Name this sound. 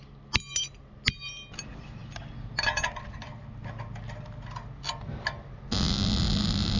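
metalworking tools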